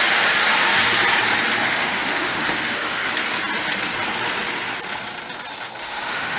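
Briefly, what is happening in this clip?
Marx No. 666 O-27 toy train running on tinplate track: the steady whirr and rattle of the locomotive's electric motor and the wheels on the rails.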